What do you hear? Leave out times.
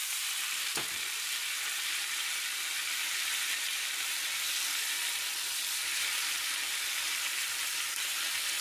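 Chopped cabbage sizzling steadily in an oiled frying pan as it steam-fries, a constant hiss.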